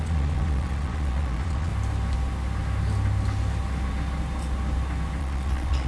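Steady low hum of background noise from the recording setup, with a few faint clicks scattered through it that fit computer mouse clicks.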